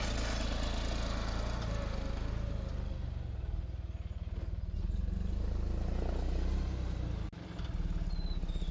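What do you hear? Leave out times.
John Deere 5310 tractor's three-cylinder diesel engine running under load as its front loader digs, lifts and dumps sand.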